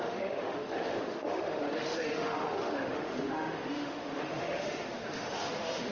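Indistinct chatter of several people in a large, echoing gallery hall, with footsteps and a few sharp knocks on the wooden floor.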